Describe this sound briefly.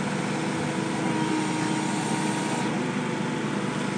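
An 8-tonne 360 excavator's diesel engine runs steadily while it drives a hydraulic pipe-pushing attachment shoving 280 mm HDPE pipe.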